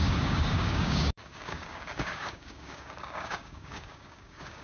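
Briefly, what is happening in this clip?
A cat biting and tearing at a sheet of paper, heard as faint, scattered crunches and rips.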